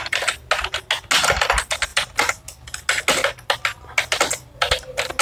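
Typing on a computer keyboard: an irregular run of keystrokes, several a second, with brief pauses between words.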